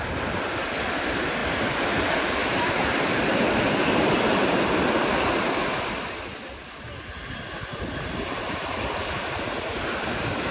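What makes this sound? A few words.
ocean waves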